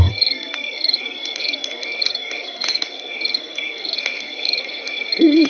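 Crickets chirping in a steady, evenly repeated rhythm over a constant high trill, with scattered sharp crackles from a wood campfire. Near the end comes a short, low, wavering call.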